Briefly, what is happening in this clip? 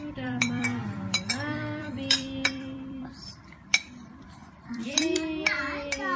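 A metal spoon clinking and scraping against a plate in sharp, irregular clicks. Over it, a high voice sings in long drawn-out notes.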